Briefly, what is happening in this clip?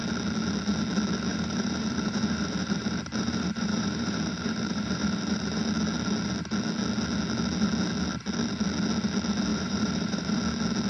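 Maxtor Atlas 10K V (8J300S0, 300GB, 10,000 rpm SAS) enterprise hard drive running a random seek test: loud, continuous rapid head-seek chatter over steady whining tones.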